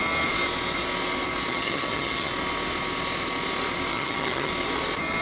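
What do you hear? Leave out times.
Bench disc sander running with a steady motor hum, while an LED light bulb is pressed against the spinning abrasive disc and ground away.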